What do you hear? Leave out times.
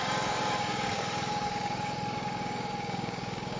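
Radio-controlled model helicopter flying overhead: a steady rotor and motor whine whose pitch shifts as it manoeuvres.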